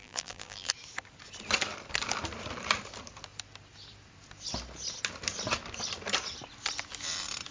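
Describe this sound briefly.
A child's plastic tricycle being ridden, with irregular knocks, clicks and rustling of plastic parts and wheels close to the microphone.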